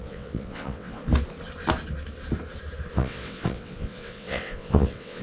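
Irregular soft knocks and scratchy rustles of kittens clambering over a person's lap, their paws and claws catching on cloth trousers close to the microphone.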